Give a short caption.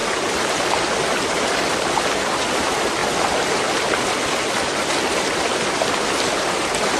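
Shallow rocky stream rushing over stones.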